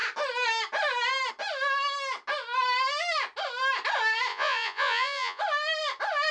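Open-reed predator hand call, Travis's Black Death, blown as a rabbit distress: about a dozen loud wailing cries in quick succession, each rising and then falling in pitch, with short breaks between.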